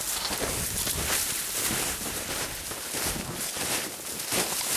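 Crunching footsteps through snow on a trail, with irregular crunches and rustling of clothing and pack close to the camera.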